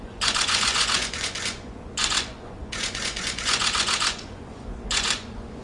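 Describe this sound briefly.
Camera shutters firing in rapid bursts, about five runs of fast clicks.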